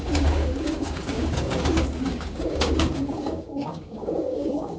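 A flock of domestic crested pigeons cooing in an enclosed loft, many overlapping low wavering coos, with a few sharp clicks mixed in.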